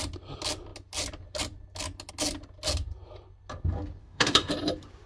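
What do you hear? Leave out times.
Socket ratchet clicking in quick runs with short pauses as a starter-motor mounting nut is undone.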